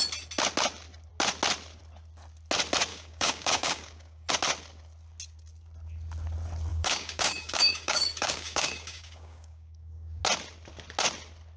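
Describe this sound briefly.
Open-division competition pistol fired in rapid strings of shots.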